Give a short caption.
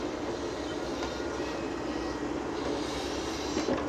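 Caterpillar 330F tracked excavator working: its diesel engine and hydraulics running under load as it tips a bucket of earth, swings and digs again.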